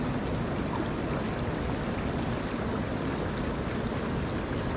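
Shallow woodland stream flowing steadily over mossy rocks.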